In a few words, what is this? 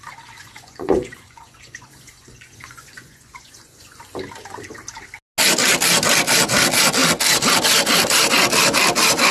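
hand saw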